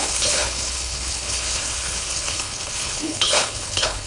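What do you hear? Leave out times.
Cold cooked rice with diced carrot and shiitake stir-frying in an aluminium wok: a steady sizzle.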